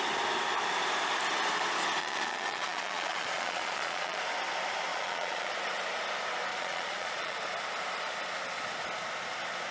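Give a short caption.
Semi truck's Caterpillar C15 twin-turbo inline-six diesel running steadily.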